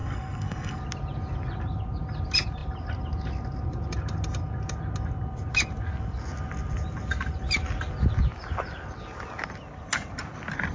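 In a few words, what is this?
caulking gun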